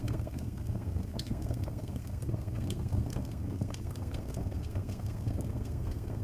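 Fire crackling: irregular small pops and snaps, several a second, over a steady low rumble of flames.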